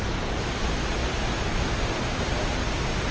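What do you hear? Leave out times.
Fast mountain river rushing over rapids: a steady, even wash of white water.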